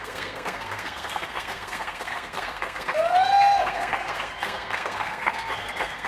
rue Bancel, Lyon, France - Applaudissement de 20h lors du Confinement 2020
Applaudissement de 20h pour encourager les soignants lors du Confinement 2020 lié au Covid-19
France métropolitaine, France, 19 March 2020